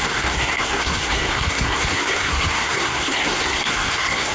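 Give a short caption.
Fountain jets splashing steadily into a round stone basin, several thin arching streams falling onto the water.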